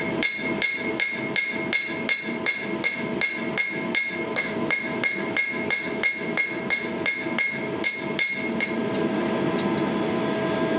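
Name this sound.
hammer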